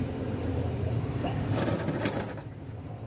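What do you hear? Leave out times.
Steady low mechanical hum.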